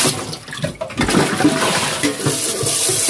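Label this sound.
water tap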